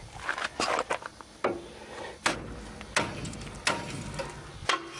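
Mini sledgehammer striking the steel steering knuckle of a 1995 Nissan 200SX to break the lower ball joint's Morse taper. A few lighter knocks come first, then four hard metallic blows less than a second apart, the last leaving a short ring, and the taper lets go so the ball joint separates without damage.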